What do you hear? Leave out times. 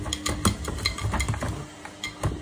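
Beagle puppy's claws scratching and tapping fast on the glass door of a front-loading washing machine, a rapid run of clicks and scrapes.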